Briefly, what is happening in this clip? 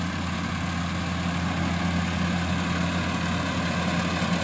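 Kubota AR70 crawler combine harvester's diesel engine running steadily while it cuts rice, with the noise of its working machinery.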